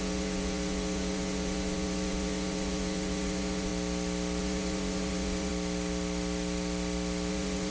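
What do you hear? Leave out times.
Steady electrical mains hum and buzz with a layer of hiss on the sound system's audio feed, unchanging throughout.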